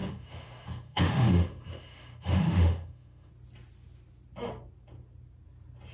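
A person's breathy vocal sounds: several short gasps and sighs, the loudest in the first half and a fainter one about four and a half seconds in.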